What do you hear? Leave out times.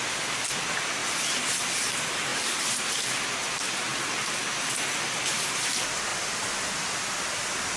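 Steady rain hiss throughout.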